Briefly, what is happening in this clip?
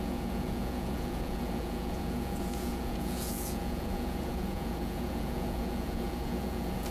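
A steady low machine hum with several steady tones in it, from an unseen source. Now and then, brief faint scratches of a felt-tip marker drawing curved strokes on paper.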